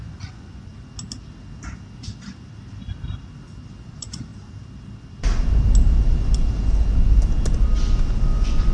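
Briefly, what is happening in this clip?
Scattered sharp clicks from a computer being operated, mouse and key clicks while settings are entered.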